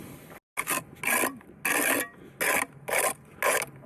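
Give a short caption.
A tool scraped in short, rhythmic strokes across a concrete strip footing, clearing loose dirt and debris off it.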